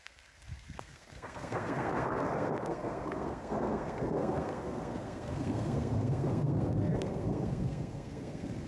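Rolling thunder: a deep rumble that builds up about one and a half seconds in and rolls on in swells to the end.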